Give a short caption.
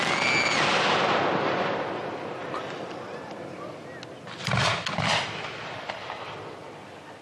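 Aerial firework shells bursting.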